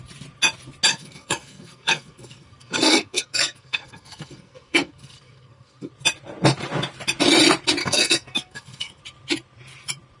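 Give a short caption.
Spoons and forks clinking and tapping against a glass bowl and plates as fruit salad is stirred, served and eaten: irregular sharp clinks, some in quick clusters.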